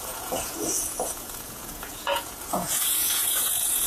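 Wooden spatula stirring and tossing spaghetti in a frying pan, faint soft scrapes and clicks, with a light sizzle from about three seconds in as the pasta water cooks down into the sauce.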